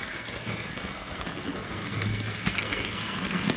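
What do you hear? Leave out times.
Model railway train running along the track, heard from a camera riding on it: a steady rolling rumble and rattle of wheels on rail, with a low hum that comes and goes.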